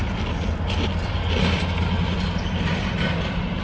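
A motor vehicle's engine rumbling steadily close by, with a deep, even hum, along with a person chewing a crunchy snack.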